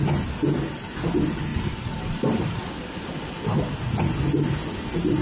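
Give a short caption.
N95 folding-mask production line running.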